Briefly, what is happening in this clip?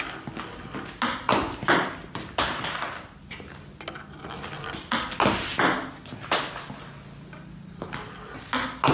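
A table tennis ball bouncing on the table and being struck with a paddle.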